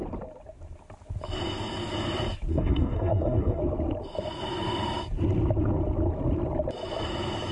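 Scuba diver breathing through a regulator underwater, about every three seconds: three inhalations, each a hiss with a thin whistling tone, alternate with the low rumbling gurgle of exhaled bubbles.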